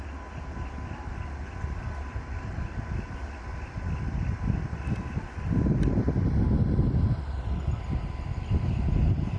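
EMD GT18LA-2 diesel-electric locomotive approaching at the head of a passenger train: a low engine and rail rumble that grows louder about five and a half seconds in.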